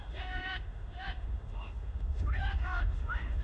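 Footballers shouting short calls to each other across the pitch during play, several voices in quick succession, loudest near the end, over a steady low rumble.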